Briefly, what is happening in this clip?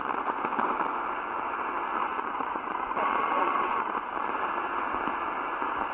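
Tecsun PL-450 portable radio on the longwave band, being tuned across it, its speaker giving steady static hiss with brief whistling tones as it passes signals.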